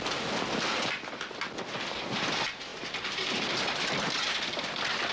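Hospital corridor background noise: a steady clattering, rustling din with many small clicks and knocks.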